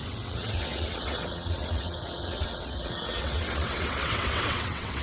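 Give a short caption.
Steady hiss and patter of water falling onto garden plants and soil, with an uneven low rumble on the microphone.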